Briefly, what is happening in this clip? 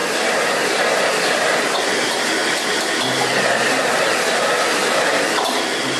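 Stir-frying in a carbon-steel wok over a commercial wok burner: a steady hiss of food frying in hot oil together with the burner's flame, as the fish and vegetables are tossed in the pan.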